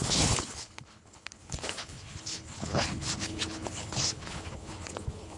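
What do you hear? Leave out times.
Footsteps walking over grass and leaf litter: irregular rustling, crunching steps with handling noise from a handheld camera, a louder rustle just after it begins.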